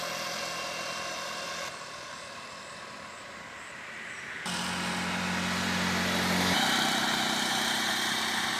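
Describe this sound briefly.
Road traffic passing.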